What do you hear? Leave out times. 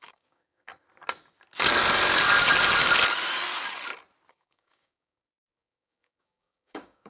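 Impact gun undoing the 36 mm rear hub nut on a Ford Transit.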